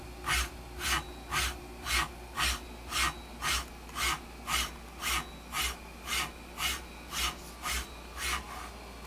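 Teknic ClearPath servo motor driving a ball-screw linear stage in rapid back-and-forth moves: a short rasping whir with a low thump on each stroke, about two strokes a second, sixteen in all, stopping about eight and a half seconds in. The motor is being run at 3600 rpm or more, beyond what it is specified for.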